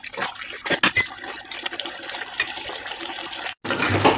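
Metal spatula stirring a thick simmering stew in an aluminium wok: faint bubbling of the sauce with a few sharp clinks of metal on the pan, about a second in and again midway.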